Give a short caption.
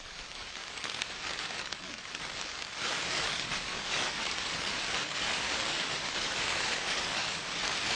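Ground chuck burger patties sizzling and crackling on the hot grate of a Big Green Egg kamado grill over flaring flames, with the spatula lifting and flipping them.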